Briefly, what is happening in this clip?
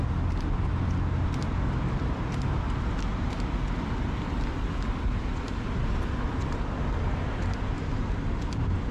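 Road traffic on a wet city street: a steady wash of cars going by.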